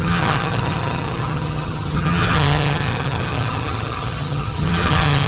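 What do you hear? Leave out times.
2020 Mitsubishi Outlander Sport's four-cylinder engine heard at its single exhaust outlet.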